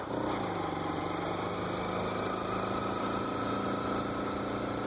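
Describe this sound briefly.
Riding lawn mower's small engine running continuously as the mower drives along, its pitch rising and falling several times with changes in speed. The mower's drive gears are misaligned.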